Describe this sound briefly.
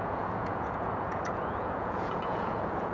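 Steady rumble of distant motorway traffic, with a few light metal clicks from the hook of dial weighing scales and the weigh sling's straps being clipped on.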